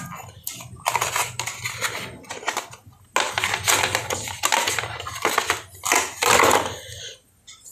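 Plastic crinkling and rustling as neckband earphones and their cable are pulled out of a moulded plastic packing tray, in several irregular bursts that die away near the end.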